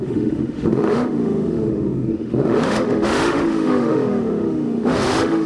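Ford Mustang GT's 5.0 V8, muffler deleted with 3-inch piping to 5-inch single tips, revved several times from idle, heard from behind the car; each rev rises in pitch and falls back.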